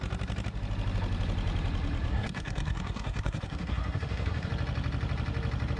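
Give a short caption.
Small Same tractor's diesel engine running as the tractor is driven off.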